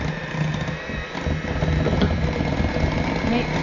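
Electric mixer running steadily as it whips steamed delicata squash with milk and butter into a mash.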